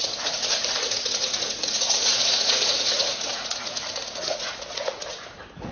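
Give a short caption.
French bulldog puppy scampering across a hardwood floor.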